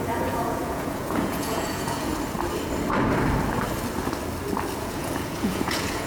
San Michele Church, Pavia, Italy - 03 - October, Monday 6pm, 20C, local people passing by
Warm evening, local people passing by, bikes, cars, a couple standing and watching the church facade